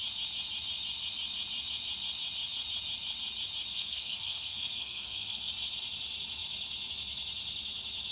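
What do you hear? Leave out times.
Recorded bear cicada (kumazemi) call played back through the small speaker of a SO-TA cicada-sound gachapon keychain.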